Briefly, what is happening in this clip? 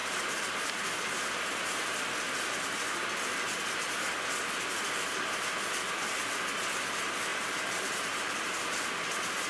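Engine lathe running and turning an eccentric diameter on a weld-repaired steel shaft, the cutting tool taking a cut against the offset surface. A steady, even mechanical noise with a hiss of cutting.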